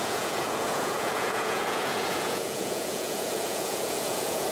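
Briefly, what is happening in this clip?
Ocean surf.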